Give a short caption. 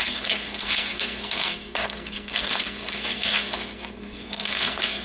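A metal spoon stirring and scraping a dry mix of borax, washing soda and Epsom salt in a tub: a continuous, irregular run of gritty scratching and small clicks.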